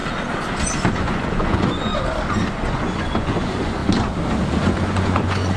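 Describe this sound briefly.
Crawler bulldozer (Komatsu D58E) working under load: a steady low diesel drone that dips and changes pitch several times as the machine pushes and reverses, over the rattle and clank of steel tracks.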